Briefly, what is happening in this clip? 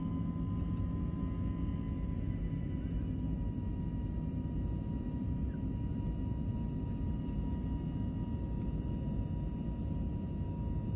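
Jet engine and airflow noise inside the cabin of a climbing easyJet Airbus A320-family airliner.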